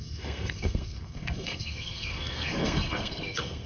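Scattered sharp clicks and knocks of tackle and kayak hull as a hooked bass is played up to a fishing kayak, over low water noise.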